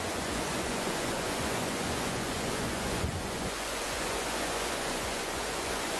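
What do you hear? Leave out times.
Waterfall rushing close by: a loud, steady, even noise of falling water.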